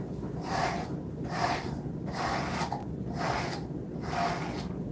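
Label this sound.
dog brush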